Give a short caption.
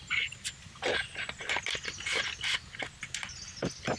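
Paper banknotes and a small paper envelope rustling and crinkling as the bills are handled and slipped inside, with a few sharp taps and clicks.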